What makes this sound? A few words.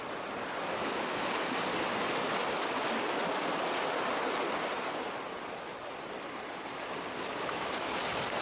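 ocean waves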